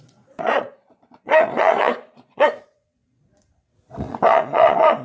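A dog barking in short bursts, then a longer run of barks near the end, as it reacts to its own reflection in a mirror.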